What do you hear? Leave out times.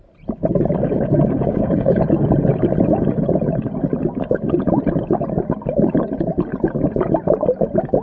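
Scuba diver breathing through a regulator underwater.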